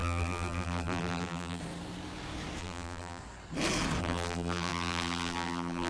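Truck engine revving hard as it races. The note fades a little, then jumps in loudness about three and a half seconds in and climbs as it accelerates.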